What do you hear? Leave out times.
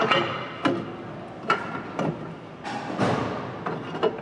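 Irregular metal clanks and clinks as a steering knuckle assembly with a new hub, bearing and pressed-steel splash shield is knocked and wiggled against the suspension while being fitted.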